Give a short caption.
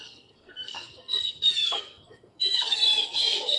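Birds calling.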